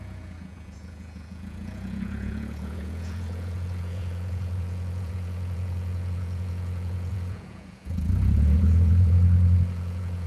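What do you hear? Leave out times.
Forklift engine running.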